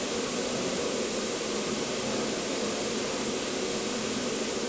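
Steam locomotive giving off a steady, unbroken hiss of escaping steam.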